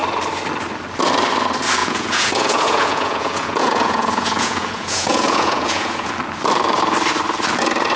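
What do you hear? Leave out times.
Tennis ball struck by rackets in a baseline rally.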